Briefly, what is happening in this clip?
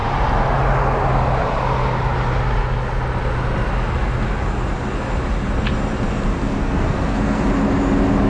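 Car driving on a road, with steady tyre and engine noise.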